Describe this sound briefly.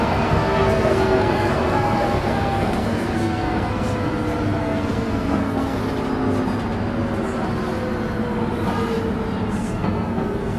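Running noise inside a DUEWAG B80D light-rail car: a steady rumble of wheels on the rails with the electric traction motors' whine falling slowly in pitch as the car slows.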